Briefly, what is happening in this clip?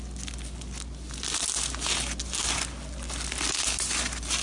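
Bumpy slime studded with small embedded bits being squeezed, stretched and kneaded by hand. It gives irregular crackling, squishing and tearing sounds.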